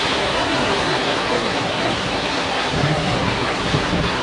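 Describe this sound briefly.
Hurricane-force wind and wind-driven rain, a steady rushing noise with wind buffeting the microphone.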